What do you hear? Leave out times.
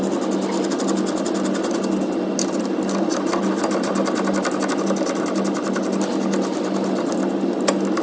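Cordless impact driver with a 7 mm Allen socket undoing a brake caliper slider bolt on a VW Polo, running steadily with a fast even rattle.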